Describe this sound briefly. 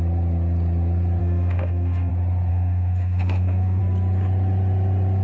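Vehicle engine running steadily under light load as it drives over a bumpy dirt track, heard from on board.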